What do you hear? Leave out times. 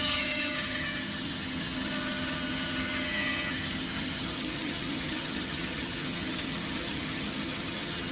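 Thermwood CNC router spindle running with its bit carving a wooden leg on the rotary axis: a steady machine hum with hiss.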